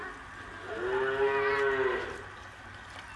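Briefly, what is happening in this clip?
Cattle mooing.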